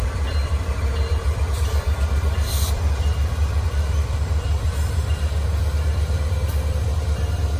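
Norfolk Southern diesel-electric locomotives' engines running with a loud, steady low rumble as the locomotive consist rolls slowly past.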